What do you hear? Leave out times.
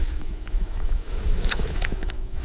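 Wind rumbling on the microphone, with handling noises from a fishing rod and baitcasting reel.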